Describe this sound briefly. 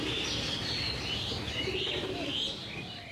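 Birds chirping, many short high calls overlapping.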